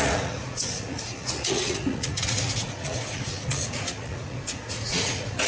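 Glossy magazine pages being handled: a papery swish about a third of half a second in and a louder one near the end as a page is turned, with small paper clicks and rustles between.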